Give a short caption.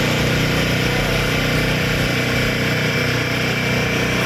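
Ornamental fountain running: water splashing steadily, with a steady mechanical hum underneath.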